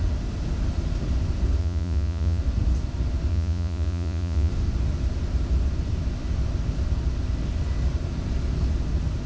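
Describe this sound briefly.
Vande Bharat Express electric train running steadily through a station, heard from inside the coach: a constant deep rumble with a faint steady hum.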